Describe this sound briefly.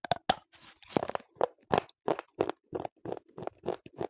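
Clay pot being bitten and chewed, close-miked: dense runs of sharp crackly crunches, broken by a few short pauses.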